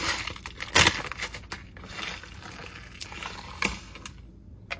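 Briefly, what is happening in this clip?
Clear plastic bakery wrapper crinkling and rustling in irregular bursts as hands pull a crumble bar out of it. A few light clicks and knocks are heard among the rustling.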